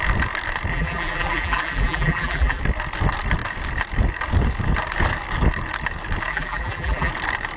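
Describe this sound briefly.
Mountain bike ridden over a dirt trail: continuous tyre rumble and rattling from the bike over bumps, with wind buffeting the bike-mounted microphone.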